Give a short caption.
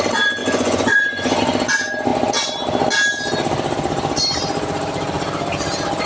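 A power tool running continuously with a fast, even hammering pulse.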